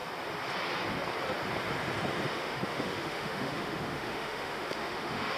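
Wind buffeting the camera microphone: a steady rush of noise that swells a little near the end.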